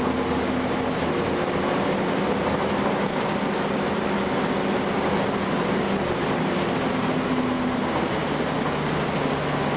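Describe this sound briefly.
Cummins ISL9 inline-six diesel of a transit bus pulling under load, heard inside the bus cabin. The engine note climbs slowly and drops back several times as the automatic transmission shifts, over steady road and body noise with a couple of light rattles.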